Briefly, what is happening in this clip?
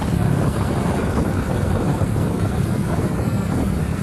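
Wind buffeting the microphone and motorbike engines running during a ride, a steady noise.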